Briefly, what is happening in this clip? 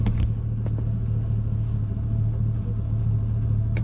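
Chevrolet pickup truck's engine idling steadily.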